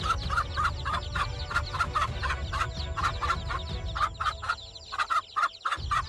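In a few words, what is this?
chicken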